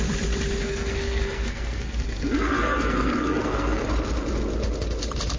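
Experimental soundtrack texture: a steady low hum under a held tone, then pitched sounds gliding upward, and a fast run of clicks near the end. The clicks are a rapid mechanical clatter like typewriter keys.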